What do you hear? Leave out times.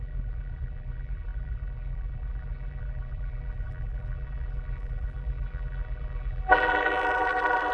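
Diesel locomotive's multi-chime air horn sounding the grade-crossing signal as the train approaches the crossing.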